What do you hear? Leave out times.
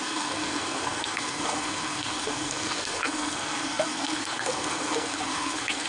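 Water trickling steadily in a concrete culvert.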